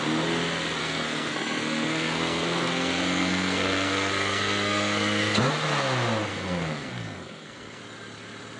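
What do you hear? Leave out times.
1992 Honda Prelude's 2.2-litre four-cylinder engine idling and being revved: three quick blips of the throttle that rise and fall back to idle.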